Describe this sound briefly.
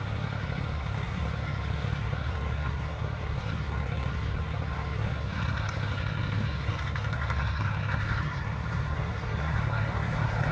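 Everun ERE18 mini excavator's diesel engine running steadily at idle, a low even hum.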